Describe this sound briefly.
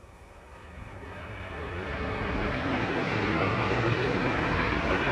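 Tokaido Shinkansen bullet train passing at speed.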